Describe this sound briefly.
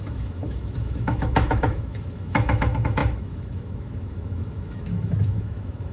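Garlic, ginger and greens sizzling in butter in a frying pan on high heat, with a wooden spatula stirring, knocking and scraping against the pan.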